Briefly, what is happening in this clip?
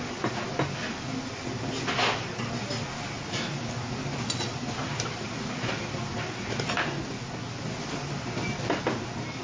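Metal chopsticks clinking against a metal pot: a few sharp clinks.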